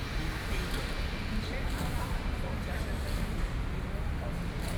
XinXing Park, Taipei City - Morning in the park
Morning in the park, Traffic Sound, Environmental sounds, Birdsong, A group of elderly people chatting
Binaural recordings
Taipei City, Taiwan, 27 February 2014